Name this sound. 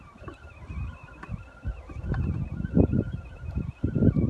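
wind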